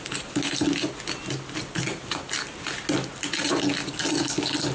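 Metal spoon scraping and clinking against a glass bowl in quick, irregular strokes, stirring a wet chilli spice paste.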